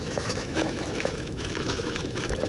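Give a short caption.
Mountain bike rolling over loose gravel and dirt: tyres crunching, with scattered rattles and clicks from the bike.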